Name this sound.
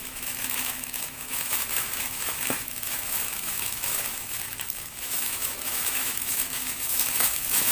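plastic bag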